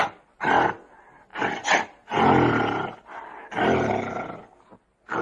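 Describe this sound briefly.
Deep animal roars and growls, called again and again.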